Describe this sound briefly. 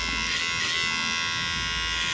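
Cordless electric hair clipper running steadily while cutting a boy's short hair.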